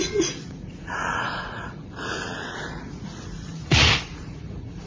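A man breathing hard, two long gasping breaths, winded after a long walk in the heat. About four seconds in comes a single sharp knock of his hand on the desk.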